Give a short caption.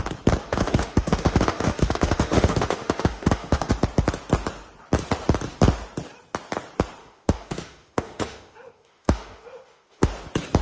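A 250-shot skyshot firework battery firing.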